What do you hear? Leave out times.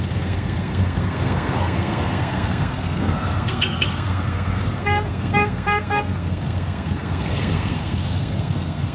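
Car horns honking in runs of short repeated toots over the steady low rumble of a line of idling car engines.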